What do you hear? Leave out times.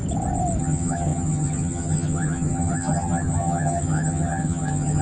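Baby macaque crying.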